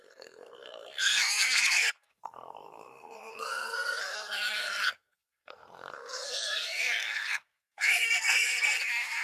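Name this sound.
wild boar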